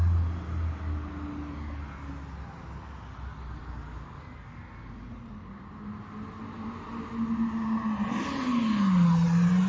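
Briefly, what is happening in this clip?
Cars driving past one after another on a race circuit straight, their engines rising and falling in pitch as each goes by.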